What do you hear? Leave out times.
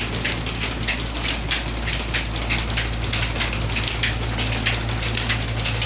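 Belt-driven stone flour mill (atta chakki) running on a 25 HP electric motor.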